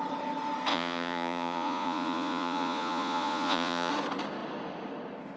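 Lenovo Legion 5 Pro laptop's speakers playing back a video's soundtrack during a speaker test: a steady noisy sound with a held mid tone and two sharp clicks, about a second in and nearly four seconds in. It fades down toward the end.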